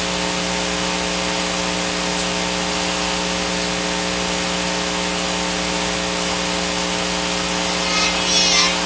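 Steady electrical mains hum with hiss from the microphone and sound system, unchanging in level. Faint high voices come in near the end.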